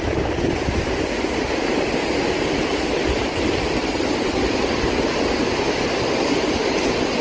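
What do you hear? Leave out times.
Ocean surf breaking and washing up a sandy beach: a steady rushing noise with an uneven low rumble underneath.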